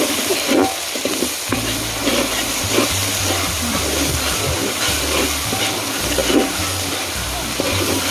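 Chilli spice paste frying in plenty of oil in a wide metal wok, a steady sizzle, the paste already fried until the oil separates. A metal ladle stirs and scrapes through it, with a few sharper knocks against the pan about a half, one and a half and six and a half seconds in.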